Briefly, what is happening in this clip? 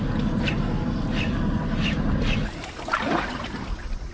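Yamaha 250 outboard motor running at low speed.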